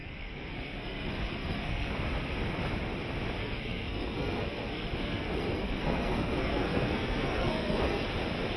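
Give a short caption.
Wind rushing over the microphone of a camera riding on a 3.6 m RC glider in flight.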